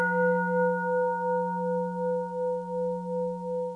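A Buddhist bowl bell (qing) ringing on after a single strike, a low hum under several higher overtones that slowly fade, the sound pulsing gently as it dies away.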